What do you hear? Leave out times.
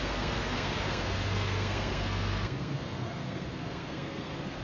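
Steady rushing of a waterfall splashing into a rocky pool, with a low rumble underneath.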